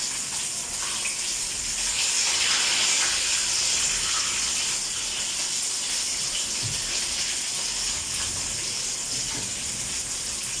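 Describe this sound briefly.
Flour-coated chicken strips deep-frying in hot oil in a frying pan.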